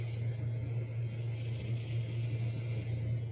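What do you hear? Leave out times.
Battery-powered pet nail grinder running with a steady low hum, its rotating tip sanding down a French bulldog's nails, the higher grinding hiss coming and going as it touches the nail.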